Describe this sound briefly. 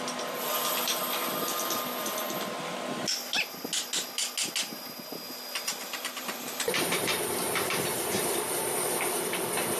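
Wooden boards knocked and set down on a workbench.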